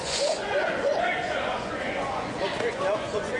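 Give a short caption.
Coaches and spectators shouting indistinct words across a gymnasium during a wrestling bout.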